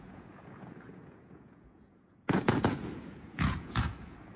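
Aerial fireworks going off: a fading rumble at first, then a quick cluster of three sharp bangs about halfway through and two more bangs about a second later, each trailing off in a rumbling echo.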